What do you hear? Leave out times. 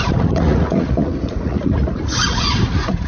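Wind buffeting the microphone over water washing against a small boat's hull at sea.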